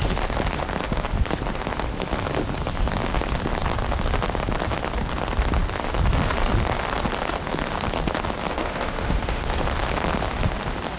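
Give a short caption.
Steady rain pattering on a nylon umbrella canopy overhead, a dense run of small drop ticks, with occasional low rumbles underneath.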